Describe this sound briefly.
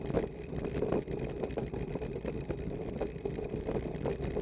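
Bicycle rolling over wet cobblestones, heard through a handlebar-mounted Contour Roam action camera on a makeshift Jessop/Minoura mount. A continuous rattling rumble of the camera, mount and bike shaking over the setts, with a dense run of rapid small knocks.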